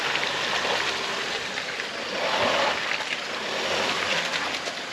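Four-wheel-drive vehicle on the move, heard mostly as a steady rushing noise that swells and fades.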